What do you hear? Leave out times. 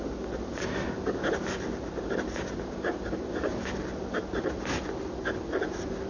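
Medium-nib fountain pen writing letters on notepad paper: short, irregular pen strokes, over a faint steady hum. The nib is fairly smooth, with little feedback and not scratchy.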